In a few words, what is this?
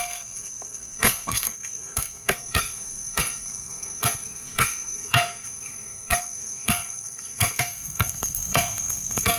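wood chopping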